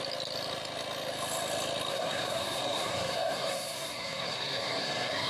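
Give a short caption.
DBPOWER 12V DC portable air compressor running steadily and loud, pumping air into a car tyre through its hose and valve chuck.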